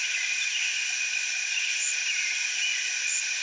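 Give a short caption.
A chorus of katydids calling: a steady, high-pitched insect drone made of several continuous shrill tones, the highest pulsing rapidly and evenly.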